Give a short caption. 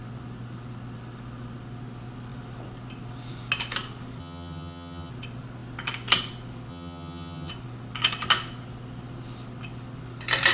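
Sharp metallic clinks from a T-handle chuck key working a six-jaw lathe chuck as a cast-iron handwheel is clamped in its jaws.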